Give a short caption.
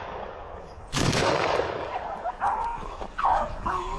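Beagles baying on a rabbit's trail.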